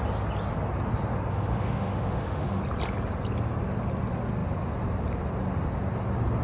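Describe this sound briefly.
Steady low rumble and hiss of outdoor background noise.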